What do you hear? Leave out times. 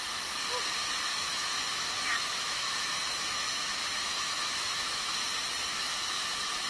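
Steady rush of a waterfall heard from just behind its falling curtain of water.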